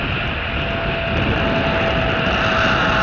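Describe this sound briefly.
Distant engine drone growing slowly louder, its faint hum sliding slowly down in pitch, as a vehicle or aircraft approaches.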